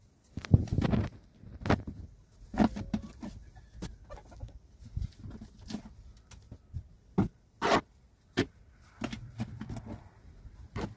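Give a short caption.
Irregular clicks, knocks and scrapes of hand work in a van cab: cups and tools set down on the plastic dashboard and wet plaster smoothed into the dash tray with a small blade.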